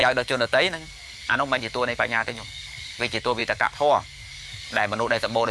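A man's voice giving a Buddhist sermon in Khmer, speaking in short phrases with brief pauses, over a faint steady hiss.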